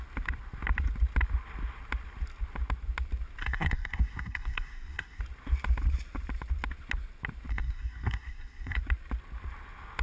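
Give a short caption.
Bicycle ride heard from a helmet-mounted camera: low wind rumble with irregular knocks and rattles as the bike jolts over a rough dirt track.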